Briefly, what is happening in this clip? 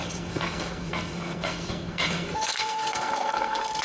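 Scattered light clicks, taps and knocks of small stainless steel parts being handled on a steel workbench.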